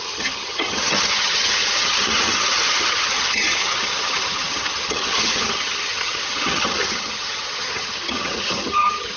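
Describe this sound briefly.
Chopped potato, ridge gourd and brinjal pieces sizzling in hot oil with fried onions in an aluminium pot, stirred with a steel spatula that scrapes and clicks against the pot.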